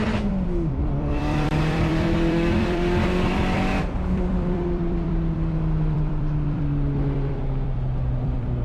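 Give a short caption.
Race car engine heard from inside the stripped cabin as the car drives, its revs rising and falling.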